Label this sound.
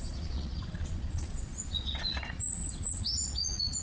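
knife chopping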